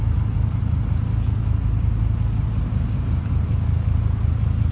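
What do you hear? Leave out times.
Steady low rumble of a small boat's engine running under way, heard from on board.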